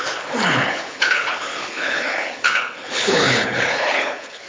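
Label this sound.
weight machine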